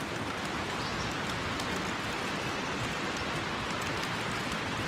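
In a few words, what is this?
creek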